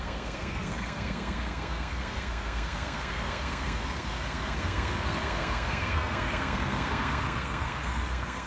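Outdoor road traffic noise, a steady hiss with a low rumble that swells as a vehicle passes about five seconds in.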